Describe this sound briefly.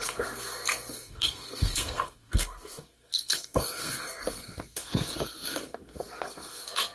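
Chewing of battered sweet and sour chicken, with scattered short clicks of the fork against the metal plate.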